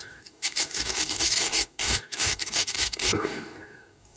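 Small handheld steel wire brush scrubbing the bare, paint-stripped diecast metal body of a toy car in quick scratchy strokes, with one sharp click a little after three seconds and a short lull near the end.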